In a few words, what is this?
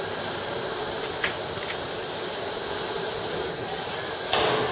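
log debarker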